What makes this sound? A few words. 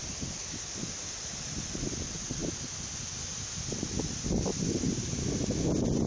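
wind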